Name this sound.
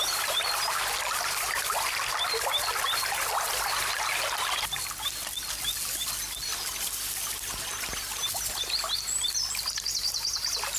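water, birds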